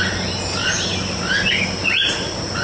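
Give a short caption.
Keel-billed toucan calling.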